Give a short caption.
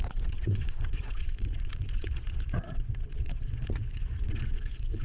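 Underwater sound picked up through a waterproof camera housing: a steady, muffled low rumble of water moving past the camera, with scattered faint clicks and knocks.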